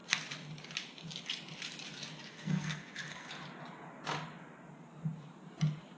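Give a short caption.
Handling noises at a workbench: crinkling and rustling with scattered sharp clicks and knocks as small items are picked up and set down, over a low steady hum.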